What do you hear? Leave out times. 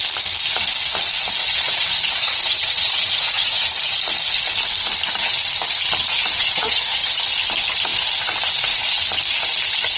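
Strips of ginger frying in hot oil in a wok, a steady sizzle, with a few light knocks of a wooden spatula stirring them.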